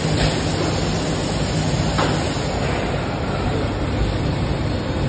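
Steady hum and hiss of running injection molding machinery, with a couple of faint clicks about a second and two seconds in.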